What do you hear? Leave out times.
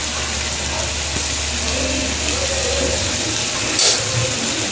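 Oil sizzling steadily in a frying pan of chicken adobo.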